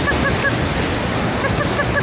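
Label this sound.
gull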